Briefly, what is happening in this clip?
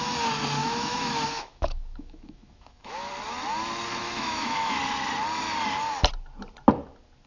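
Bosch cordless drill with a 5/16-inch twist bit boring pilot holes through plywood at slow speed.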